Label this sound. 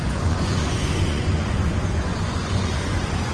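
road traffic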